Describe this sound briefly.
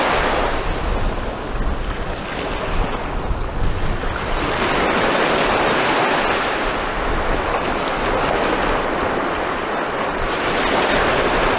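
Small sea waves breaking and washing up a sandy beach.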